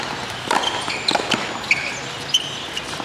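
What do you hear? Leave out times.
Tennis balls struck by rackets and bouncing on outdoor hard courts, with sharp pops at irregular intervals from more than one court.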